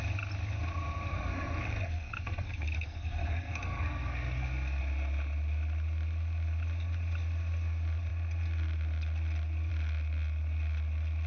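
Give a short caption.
Side-by-side UTV's engine running under load, a loud low drone that steps up and down in pitch a few times as it drives over gravel and through shallow floodwater, with the rush of water and gravel under the wheels.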